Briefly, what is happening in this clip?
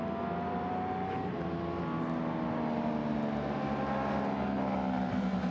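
Ducati Panigale V4 R superbike's V4 engine running at low revs as the bike rolls slowly, its pitch rising and falling gently with the throttle.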